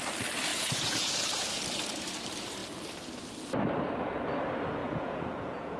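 Outdoor ambience: a steady hiss that changes abruptly about three and a half seconds in to a duller, lower rumble with a few faint knocks.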